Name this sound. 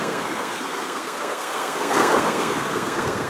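sea waves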